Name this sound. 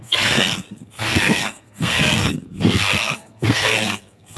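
scooter engine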